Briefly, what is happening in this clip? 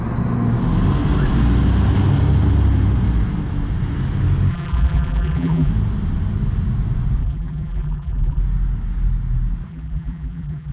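Ataman A09304 midibus's diesel engine rumbling steadily.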